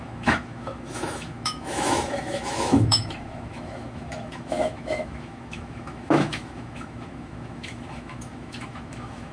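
Eating utensils clicking and clinking against a bowl of noodle soup, in scattered knocks, with one sharp loud clack about six seconds in.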